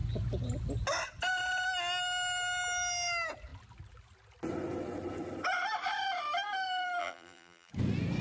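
A low rumble, then two long rooster crows, each rising into a long held note that drops away at the end; the second crow wavers. Near the end a quick run of short repeated calls begins.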